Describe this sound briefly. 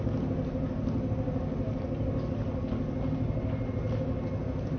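Yacht machinery running: a steady low rumble with a constant hum, unchanging throughout.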